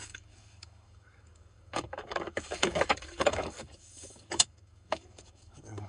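Plastic glove box of a 2016 Honda Pilot being handled and snapped back into place: a dense run of knocks, scrapes and clicks from about two to four seconds in, then two single sharp clicks as its clips go on. A steady low hum runs underneath.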